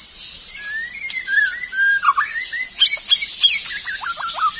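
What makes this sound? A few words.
songbird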